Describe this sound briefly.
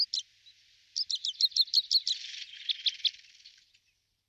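Songbirds singing.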